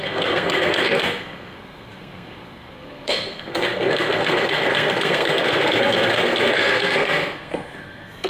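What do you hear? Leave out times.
Ganesh sewing machine stitching through cotton cloth in three runs of rapid needle strokes.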